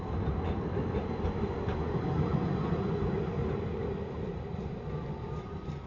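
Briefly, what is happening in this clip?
Low-floor electric tram running by on street track: wheel rumble and running noise swell and fade, with some wheel squeal.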